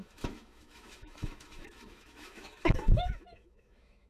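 Slips of paper rustling and rattling in a container as they are shaken, followed about three seconds in by a loud thump with a brief voice sound.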